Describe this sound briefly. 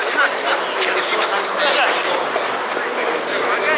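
Players' voices calling out across an outdoor football pitch during play.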